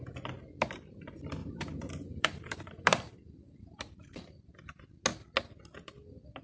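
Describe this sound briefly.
Sharp plastic clicks and taps from a Mazda 3 side-mirror cap as its retaining clips are pushed in with a pick tool and the cap is pried loose.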